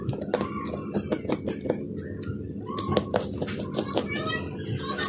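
Irregular run of small sharp clicks and taps as a precision screwdriver works the tiny screws and plastic cover on a smartphone's inner frame, over a steady low hum.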